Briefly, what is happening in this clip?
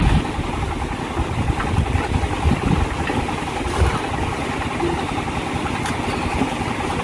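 Concrete mixer's engine running steadily, with a few short knocks of work going on around it.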